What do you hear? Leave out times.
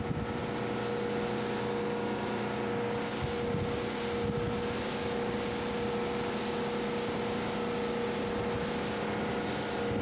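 Motorboat engine running steadily under way, a constant drone mixed with wind and water rush.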